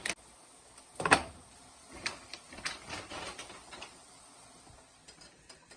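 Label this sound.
kitchen utensils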